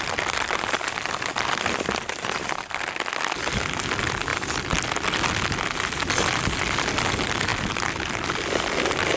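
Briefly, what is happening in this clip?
Rain pattering steadily on the fabric of a small one-person tent, heard from inside, with the crinkle of plastic food packets being handled.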